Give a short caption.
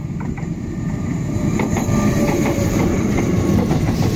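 The Transcantábrico, a locomotive-hauled train of passenger coaches, passes close by on the rails.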